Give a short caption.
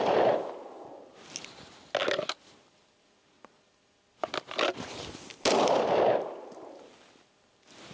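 Pistol shots on an open range.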